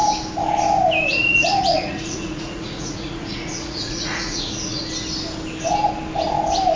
weltvogelpark walsrode, paradieshalle - paradieshalle, september 2010